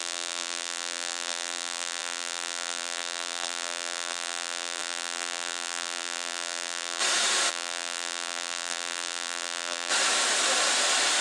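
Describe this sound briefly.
Steady steam hiss from BR Standard Class 7 'Britannia' 4-6-2 locomotive 70013 Oliver Cromwell as it drifts slowly into the platform, growing gradually louder as it draws near.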